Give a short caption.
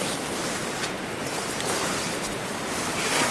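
Wind rushing through bamboo leaves and trees, a steady hiss that swells in gusts a few times, with a couple of faint clicks.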